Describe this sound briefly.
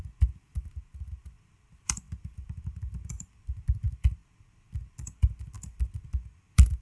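Typing on a computer keyboard.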